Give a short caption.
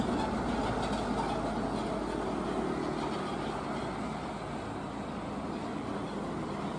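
Heavy diesel container trucks driving past, engine drone and tyre noise on asphalt.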